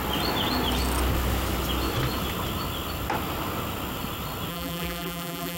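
Steady background noise with small birds chirping in a quick series of short high notes over the first second and a half, and one sharp click about three seconds in.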